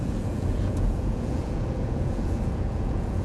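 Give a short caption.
Car's turn-signal indicator ticking steadily inside the cabin, heard over a low engine hum.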